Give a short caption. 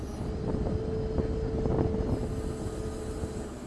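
Compact wheel loader working from inside the cab: the engine runs with a steady whine that comes and goes while its combo bucket rips a salt cedar apart.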